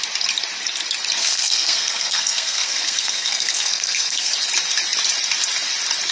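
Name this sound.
deep frying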